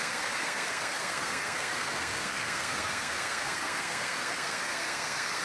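Small glacier-fed waterfall pouring over a stone wall into a pool: a steady, even rush of water.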